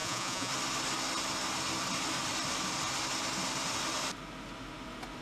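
A CNC mill's air blast hissing steadily at the end mill while it cuts chamfers on a hardened steel knife blade. The hiss cuts off suddenly about four seconds in, leaving a lower steady machine hum.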